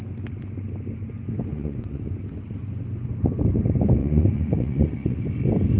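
Distant BNSF diesel locomotives approaching on the mainline: a low, steady rumble that grows louder and rougher about halfway through.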